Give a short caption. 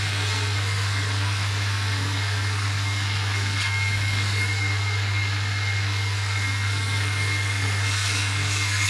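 Bagged vacuum cleaner running steadily over carpet: a constant high whine over a low hum.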